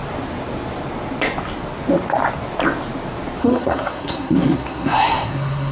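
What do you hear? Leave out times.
A woman sipping from a small cup and swallowing, with faint lip smacks and small mouth clicks scattered through.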